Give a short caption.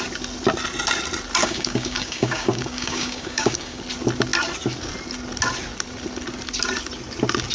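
Wooden chopsticks stirring marinated pork slices in an earthenware pot over a wood fire, making irregular clicks and scrapes against the clay, with the meat sizzling underneath.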